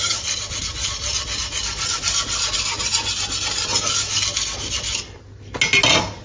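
Steel kitchen knife blade scraped back and forth over a wet sharpening whetstone in quick, even strokes, stopping a little after four and a half seconds in. Then a few sharp knocks as the stone is moved on the counter.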